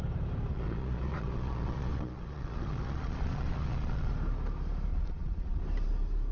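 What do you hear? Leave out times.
Tow truck engine running steadily as the truck maneuvers slowly on a steep driveway.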